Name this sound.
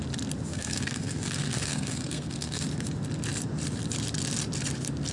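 plastic bag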